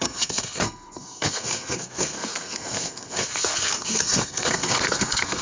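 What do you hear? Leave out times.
Close handling noise of unpacking computer accessories: packing material rustling and crinkling, cardboard box scraping, and cables being handled. It comes as an irregular stream of crackles and knocks.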